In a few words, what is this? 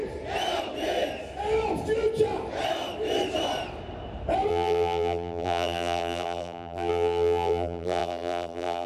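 chanting group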